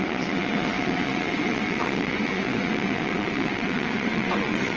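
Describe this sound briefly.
Automatic tunnel car wash equipment running, heard from inside a car's cabin.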